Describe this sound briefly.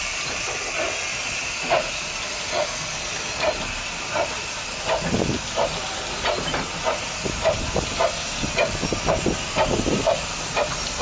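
Romney, Hythe & Dymchurch Railway 15-inch-gauge steam locomotive working, with a steady hiss of steam and exhaust beats.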